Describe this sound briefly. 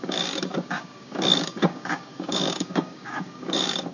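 Socket ratchet on an extension snugging a compressor's mounting bolts.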